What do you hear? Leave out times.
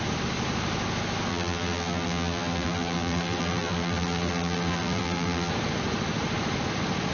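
Sawmill band saw running steadily, its blade cutting lengthwise through gmelina (white teak) timber, with the mill's drive engine running underneath.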